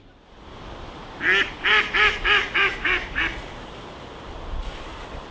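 A duck quacking about seven times in quick succession, the quacks growing slightly fainter toward the end.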